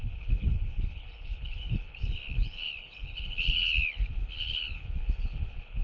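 Wind buffeting the microphone in gusts, with a small bird singing a string of short arched chirps, the loudest about three and a half seconds in.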